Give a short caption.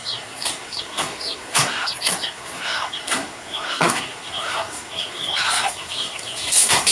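Young parrot-beak aseel chicks peeping and clucking, a steady stream of short high calls, with scattered sharp clicks.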